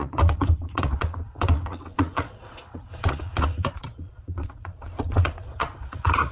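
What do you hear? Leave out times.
Rapid, irregular clicks and taps of a screwdriver and fingers working on a Schutt F7 football helmet's plastic shell and face mask as the face-mask screws are fitted into their T-nuts.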